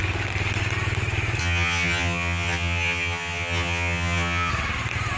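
A low, steady engine rumble that rises and falls slightly, with scattered sharp clicks over it.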